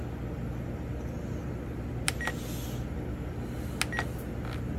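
Spektrum 10-channel radio transmitter's buttons and scroll wheel clicking as menus are stepped through, three pairs of clicks, each second click with a short high key beep from the transmitter. A low steady hum underneath.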